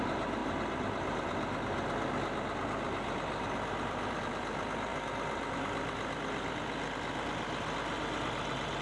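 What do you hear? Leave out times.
John Deere 9400T track tractor's diesel engine idling steadily.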